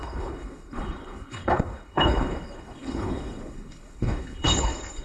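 Sharp strikes of metal on metal, four of them at uneven intervals, each leaving a brief high ring.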